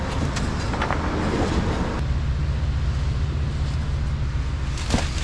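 Wind buffeting the microphone as a steady low rumble, with a few faint knocks as the plastic kayak is lowered over a beach wall and stood against it.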